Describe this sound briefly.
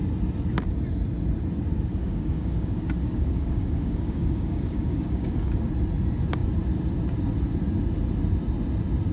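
Jet airliner cabin noise at a window seat over the engine.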